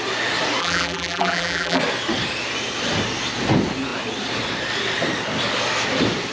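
Electric RC trucks racing, their brushless motors whining up and down in pitch over a steady hiss of tyres on the track, with a short beep near the end.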